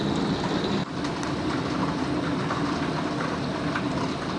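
Heavy rain falling steadily on a wooden deck, with runoff from the roof pouring into a plastic garbage can, a constant rushing hiss.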